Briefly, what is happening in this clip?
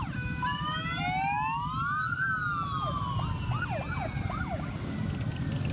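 Many Harley-Davidson V-twin motorcycles rumbling past at low speed in a loud, steady drone.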